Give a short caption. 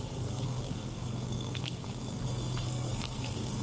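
Small circulation pump and ultrasonic cleaner running together: a steady motor hum with water circulating through plastic tubing, plus a few faint ticks.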